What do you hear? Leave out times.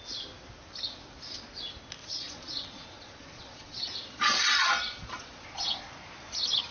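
Small birds chirping in short, high, repeated calls throughout.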